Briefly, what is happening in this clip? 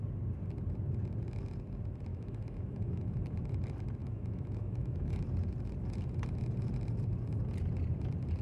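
A car driving on a paved road, heard from inside the cabin: a steady low rumble of engine and road noise.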